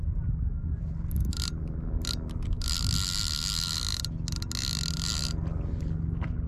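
Small outboard motor running steadily under way, with a fishing reel's ratchet clicker rasping in bursts as line pays out, the longest from about two and a half to five and a half seconds in.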